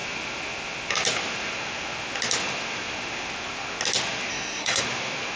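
Four faint computer mouse clicks, each a quick double tick of press and release, spread unevenly over a few seconds above a steady low hiss.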